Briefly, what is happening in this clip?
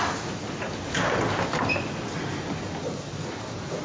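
A room of people sitting back down: chairs shifting with scattered knocks and thumps.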